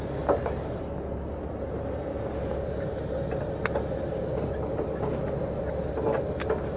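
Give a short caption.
Heavy rotator tow truck's diesel engine idling steadily, with several sharp metal clinks as chain hooks and shackles on its boom rigging are handled.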